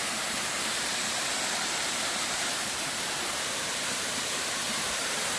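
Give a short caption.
Waterfall rushing steadily: several thin streams falling over travertine rock and splashing into a pool.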